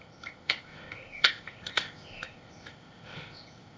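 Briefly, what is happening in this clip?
A dozen or so faint, irregular clicks of small plastic model-kit parts being handled and fitted with tweezers.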